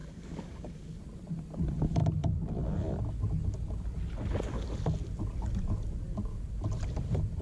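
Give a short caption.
Water splashing and sloshing beside a fishing kayak as a landing net is swept through it.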